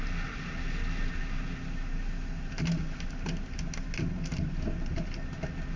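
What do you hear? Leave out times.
Steady low drone of a fishing boat's engine with wind and sea noise.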